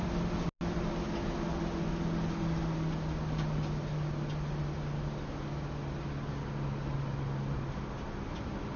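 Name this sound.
race car engine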